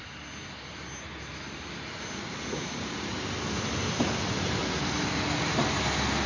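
SU42 diesel locomotive coming into the station, its engine and wheels rumbling and growing steadily louder as it approaches, with a single knock about four seconds in.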